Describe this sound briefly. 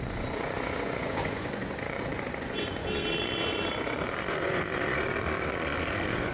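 City street traffic: cars and taxis running and passing, as a steady, dense rumble.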